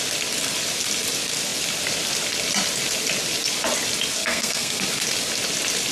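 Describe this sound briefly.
Steady frying sizzle from eggs and chopped ham in a stainless steel skillet, stirred with a white spoon that now and then scrapes and clicks against the pan.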